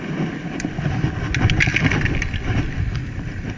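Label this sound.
wind and water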